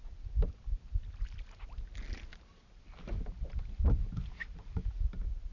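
Knocks and thuds on a bass boat's deck as a bass is landed and the angler kneels beside it, the loudest about three and a half seconds in, over a low rumble.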